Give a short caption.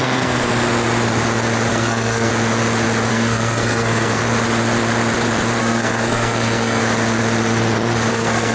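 Flyzone Calypso RC plane's electric motor and propeller heard from the onboard camera, running as a steady drone over wind rush.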